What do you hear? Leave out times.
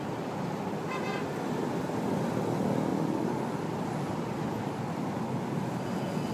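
Busy road traffic: vehicle engines running steadily, with several horn toots along the way.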